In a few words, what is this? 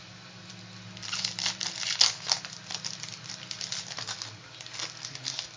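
card pack wrapper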